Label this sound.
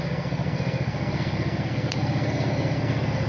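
nail clipper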